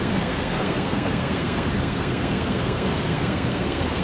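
Steady room tone: an even hiss with a low hum underneath and no distinct sounds.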